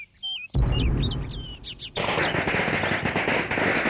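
Firecrackers going off over chirping birds: a sudden loud bang about three-quarters of a second in, then a dense, rapid crackle like a string of crackers that runs on to the end.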